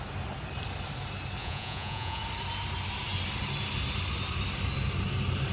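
Hovercraft running: a steady drone of its engine and ducted propeller over a broad rush of air, slowly getting louder.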